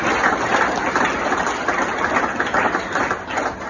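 Audience applauding, the clapping slowly fading toward the end.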